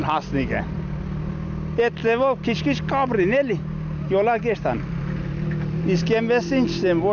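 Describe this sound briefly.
A man talking in Armenian, over a steady low mechanical hum that runs under the whole stretch.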